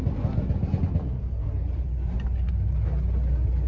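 A car engine running nearby with a deep, steady exhaust rumble that grows a little more even about a second in.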